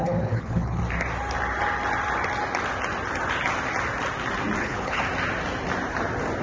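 The last notes of a caklempong (rows of small bronze kettle gongs) ring and fade in the first moment. Audience applause starts about half a second in and thins out near the end.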